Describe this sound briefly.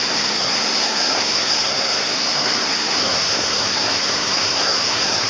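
Motorboat engine running steadily under the rushing, churning water of its wake.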